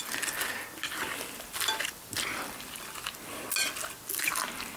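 A metal spoon stirring roasted potatoes into a creamy dressing in a glass bowl, with several short clinks of the spoon against the glass.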